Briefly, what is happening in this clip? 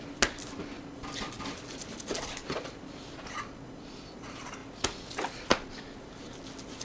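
Beef top sirloin being sliced into steaks with a knife on a cutting board: quiet cutting with scattered light knocks and clicks as the blade meets the board and the cut steaks are set down.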